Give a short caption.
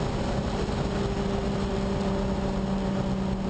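Nissan GT-R's twin-turbo engine heard from inside the cabin at track speed, over road and wind noise.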